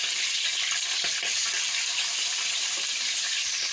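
Pieces of snakehead fish sizzling steadily as they shallow-fry in hot mustard oil in a wok, with a few sharp ticks about half a second in. The sound cuts off suddenly just before the end.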